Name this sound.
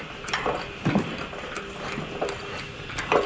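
basketball hoop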